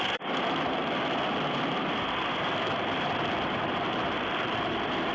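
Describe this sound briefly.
Automatic car wash running over a car, heard from inside the cabin.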